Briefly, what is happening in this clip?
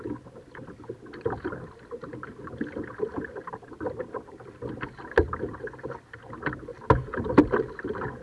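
Kayak paddling: paddle blades dipping and splashing.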